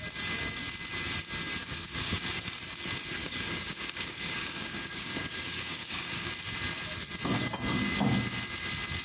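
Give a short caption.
Steady crackling hiss of stick welding on a loader bucket's teeth.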